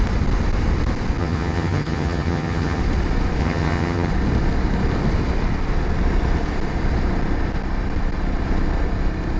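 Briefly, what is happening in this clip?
Off-road motorcycle engine running steadily while riding along a paved road, mixed with road and wind noise.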